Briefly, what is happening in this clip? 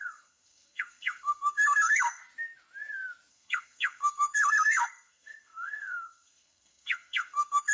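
Black-naped oriole singing close up.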